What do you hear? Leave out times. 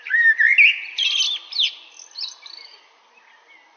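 Male Eurasian blackbird singing three loud warbling phrases, each ending in high squeaky twitters, with softer twittering between them.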